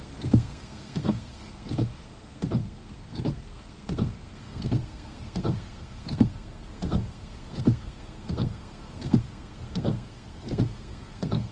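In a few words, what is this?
windshield wiper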